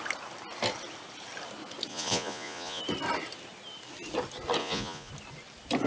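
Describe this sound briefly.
Hooked largemouth bass splashing at the surface and being landed in a plastic kayak.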